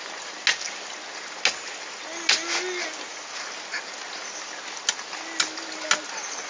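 About six sharp, short knocks at irregular intervals of roughly a second, with two faint low hums in between.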